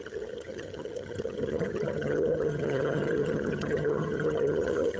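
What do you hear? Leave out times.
Scuba divers' exhaled regulator bubbles heard underwater, a bubbling rush that swells loud in long stretches and fades between them.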